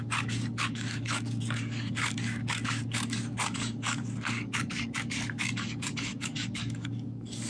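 Scissors cutting along the fold of a sheet of paper in quick short strokes, about four snips a second, then a short rustle of paper near the end.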